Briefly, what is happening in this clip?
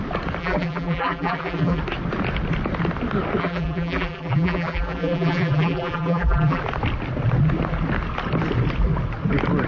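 Heavy rain pattering on a lake surface and water sloshing against a camera held at the waterline, with a dense run of sharp drop hits and a low rumble throughout.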